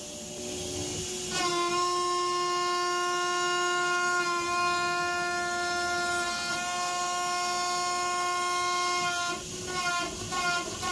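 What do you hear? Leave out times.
PrintNC CNC router making high-speed rapid moves.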